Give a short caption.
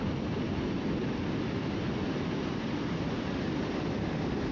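Ocean surf washing onto a shallow beach, with wind buffeting the microphone.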